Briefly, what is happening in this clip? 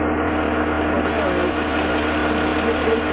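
A heavy engine running steadily with a constant low hum and a steady mid-pitched tone, the recovery crane lifting the crashed car out of the ditch.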